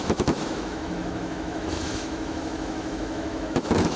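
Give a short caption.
Fireworks display going off: a continuous crackle of bursting shells and fountains, with sharp bangs scattered throughout.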